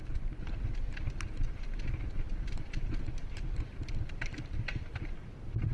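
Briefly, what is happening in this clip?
Mountain bike riding down a dirt forest singletrack.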